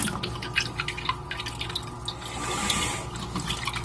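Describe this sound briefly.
Water trickling and dripping in an aquarium tank, many small irregular drips and splashes, over a steady low hum.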